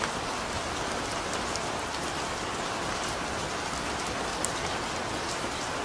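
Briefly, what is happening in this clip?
Steady, even rain, with many single drops ticking sharply over the hiss.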